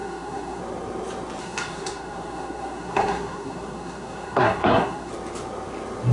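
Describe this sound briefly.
Tarot cards being handled and laid down on a table: a few soft taps.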